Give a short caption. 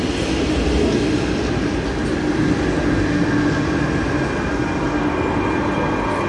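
Barcelona Metro 4000-series trains running through an underground station.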